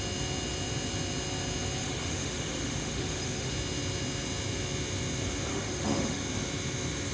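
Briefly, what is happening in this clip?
Steady electric hum with several held tones over a low rumble, from a Tobu 8000-series electric train standing at the platform with its equipment running.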